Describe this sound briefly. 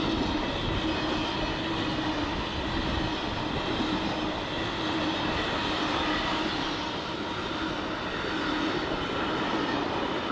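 Electric freight train passing close.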